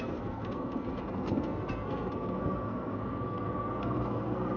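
Volvo VNL semi-truck driving at a steady pace: the diesel engine and road noise make a constant drone, with light clicks and rattles over it.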